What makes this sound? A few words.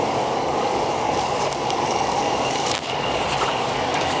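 vending machine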